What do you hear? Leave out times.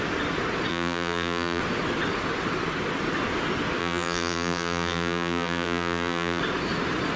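River water flowing steadily, with small birds singing over it.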